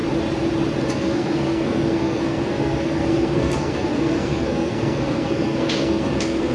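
Steady hum of a running ceiling fan, with a few faint clicks.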